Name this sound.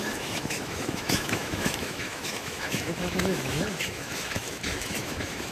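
footsteps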